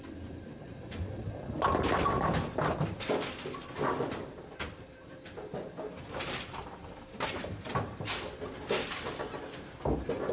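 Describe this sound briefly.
Automatic bowling pinsetter resetting pins.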